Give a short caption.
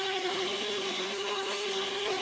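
Electric hand mixer running at one steady speed, its motor giving a constant, even whine as the beater whips thickened body butter.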